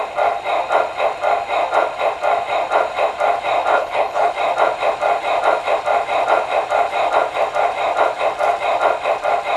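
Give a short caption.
The onboard sound system of an MTH Southern Crescent Limited PS-4 4-6-2 model steam locomotive playing steam exhaust chuffs that speed up steadily.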